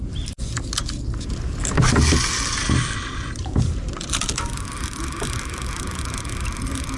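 Knocks and clicks of fishing tackle being handled in a small wooden boat, the loudest a dull thump a little over one and a half seconds in and a quick run of clicks near the middle. A steady faint hiss follows.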